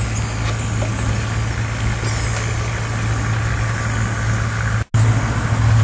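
A steady low mechanical hum under outdoor background noise, with a few faint high chirps. The sound drops out suddenly about four and a half seconds in and comes back louder.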